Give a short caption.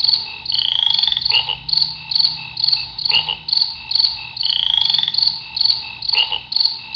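Recorded nature sound of crickets chirping in a fast, even pulse.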